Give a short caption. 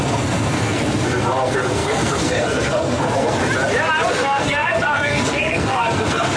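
A field of dirt-track modified race cars running laps together on a dirt oval, a steady mass of engine noise whose pitch rises and falls as the cars pass through the turns.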